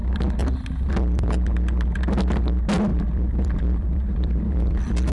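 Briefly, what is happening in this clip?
Mountain bike rolling fast down a rough dirt and stone trail, heard through a camera mounted on the bike: a constant low rumble with many sharp clicks and rattles.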